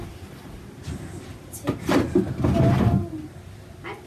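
A few knocks and thumps of household objects being handled and set down: one sharp knock about two seconds in, then a louder cluster of thumps just before the three-second mark.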